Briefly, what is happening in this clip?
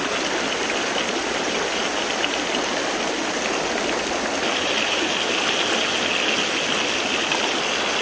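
A stream running steadily, an even rush of water.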